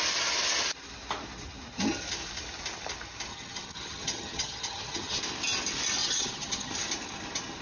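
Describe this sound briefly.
Tomato sauce sizzling in a stainless-steel pan while a wooden spatula stirs it.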